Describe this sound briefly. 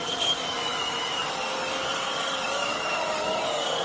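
12-volt Power Wheels Jeep Wrangler ride-on toy's electric drive motors and gearboxes whining steadily while it drives, the pitch wavering slightly.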